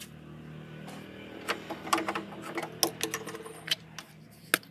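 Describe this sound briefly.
Sharp plastic clicks and taps as a coolant bottle is handled and its screw cap is twisted off, over a faint steady hum.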